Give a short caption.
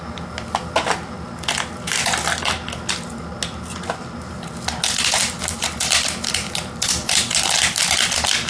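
Foil seasoning packet crinkling and crackling in the hands as its miso soup powder is squeezed out into a paper noodle cup, in scattered crinkles.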